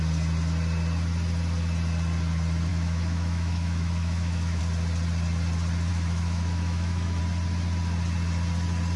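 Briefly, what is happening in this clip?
Ursus C-3110's Perkins six-cylinder diesel running steadily under load, pulling a reversible plough through heavy clay.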